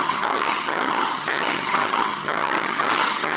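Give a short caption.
Table-tennis ball rallying in a forehand drill.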